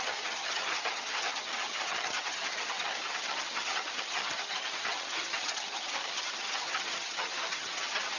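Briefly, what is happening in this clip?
Heavy storm downpour beating on paving and a parked car: a dense, steady hiss with many small sharp taps.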